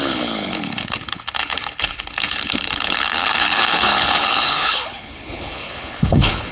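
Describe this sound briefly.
Two-stroke chainsaw revving up and cutting at full throttle through a redwood trunk, its pitch wavering under load.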